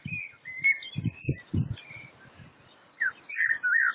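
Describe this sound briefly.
Songbirds singing.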